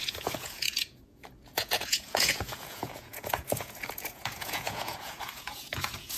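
A small jewelry box and its wrapping being handled and opened: irregular crinkling with scattered clicks and taps. There is a short lull just over half a second in, and the loudest click comes about two seconds in.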